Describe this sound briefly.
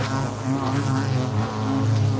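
Flying insects buzzing close by, a steady wingbeat hum that wavers in pitch as they move, over a faint high hiss.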